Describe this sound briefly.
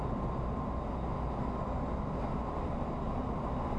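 Odakyu 1000 series electric train running at a steady speed, heard from inside car DeHa 1311.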